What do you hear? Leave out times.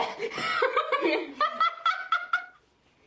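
A young woman laughing.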